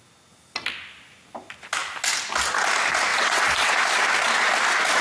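Snooker balls: a sharp click of cue and cue ball on the black about a second in, a few softer knocks as the black is potted, then audience applause that builds from about two seconds in.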